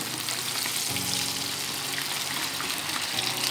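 Batter-coated catfish deep-frying in hot oil in a pan: a steady sizzle and crackle, with a sharp tap just after the start.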